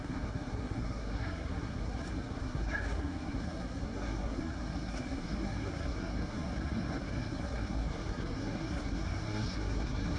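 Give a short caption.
Passenger train rolling slowly into a station platform.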